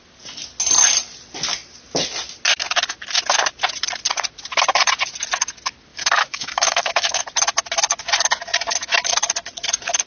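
Hand ratchet clicking in quick, uneven runs while the bolts of an oil pan are driven in around the engine block, with a few light metal clinks.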